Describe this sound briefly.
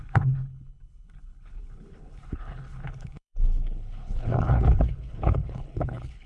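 Muffled underwater sound picked up by a camera in a waterproof housing: a low rumble of water moving past as the diver swims, with scattered knocks and clicks.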